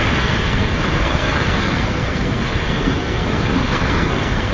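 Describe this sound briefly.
Small lake waves lapping and washing over a pebble shore.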